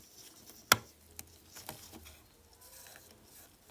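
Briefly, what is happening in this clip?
Scattered light clicks and taps of small model-car parts being handled.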